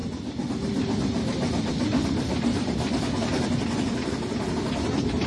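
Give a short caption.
Harz narrow gauge steam locomotive sounding its whistle.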